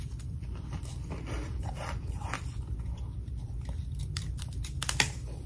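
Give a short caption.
Mouthfuls of powdery humidifier freezer frost being bitten and chewed: a run of crisp crunches.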